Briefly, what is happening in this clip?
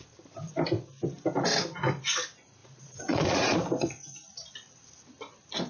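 Rustling and crinkling of a foil trading-card booster pack being handled, in several separate bursts.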